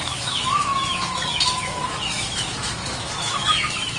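Chickens clucking, with many short falling chirps and one longer drawn-out call about a second in.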